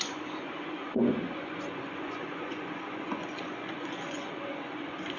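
A single sharp metallic clink against a steel cooking pan about half a second in, over a steady faint hum.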